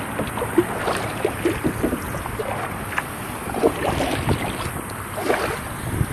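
Double kayak being paddled: the paddle blades dip and pull through the water, making small irregular splashes and drips.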